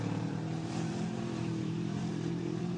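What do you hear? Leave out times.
Car engines revving up and easing off again and again as two derby cars manoeuvre and ram each other, with a few sharp knocks along the way.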